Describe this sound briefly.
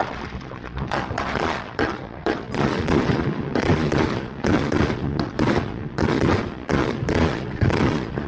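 Professional fireworks display.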